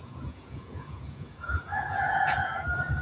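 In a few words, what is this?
rooster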